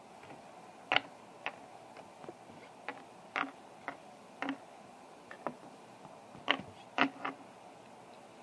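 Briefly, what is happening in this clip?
Light plastic taps and clicks of a small Littlest Pet Shop toy figure being hopped across a tabletop.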